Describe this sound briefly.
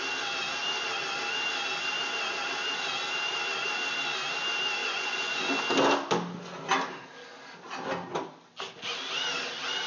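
A cordless drill spins a Lisle 15000 cylinder hone in the rusty bore of a 12 hp Briggs & Stratton engine, honing it out to ten thousandths oversize.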